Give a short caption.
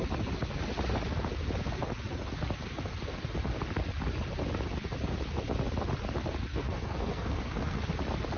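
Car tyres running through snow and slush on a wet road: a steady rush of noise with a low rumble underneath and a fine spatter through it.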